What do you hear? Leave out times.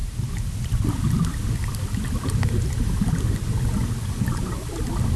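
Muffled underwater water noise.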